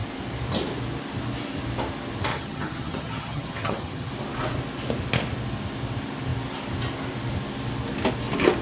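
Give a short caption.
White plastic armor pieces being handled on a worktable: irregular light clicks and knocks as the plastic shells are picked up, turned over and set against each other, over a steady background hum.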